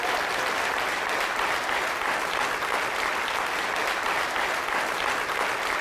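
Large audience applauding, steady dense clapping that holds at an even level.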